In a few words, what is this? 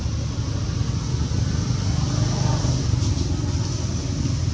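vehicle engine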